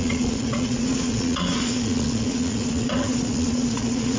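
Fish pieces sizzling in hot oil in an aluminium pot while a wooden-handled spatula stirs them, knocking against the pot four times about a second and a half apart. The fish is being fried down in its own oil until dry.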